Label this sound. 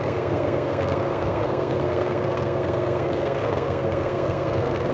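car engine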